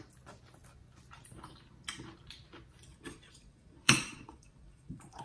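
Soft eating sounds: quiet chewing and small scattered clicks of a spoon and fork on a plate, with one sharper clink of cutlery on the plate about four seconds in.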